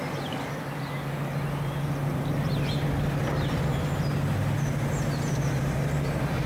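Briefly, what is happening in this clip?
A train passing on the line.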